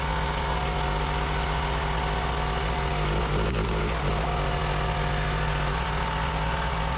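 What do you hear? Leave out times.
Gas engine of a Country Line 32-ton log splitter running steadily, driving its hydraulic pump, its note changing slightly a few times.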